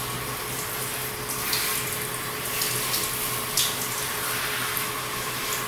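Handheld shower head running water pressed against a wet Siberian Husky's coat, a steady hiss of spray on fur, with a faint steady low hum underneath.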